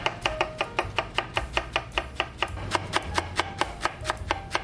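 Chef's knife finely shredding cabbage on a plastic cutting board: quick, even chops, about five or six a second.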